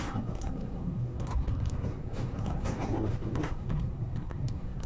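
Scattered, irregular clicking at a computer over a low steady hum, from placing points for a polygon mask.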